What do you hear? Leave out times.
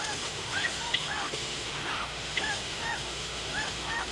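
A large flock of geese honking, with many short calls overlapping without a break.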